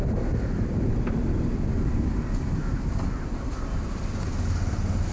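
Car driving slowly along a road: steady low engine and tyre rumble.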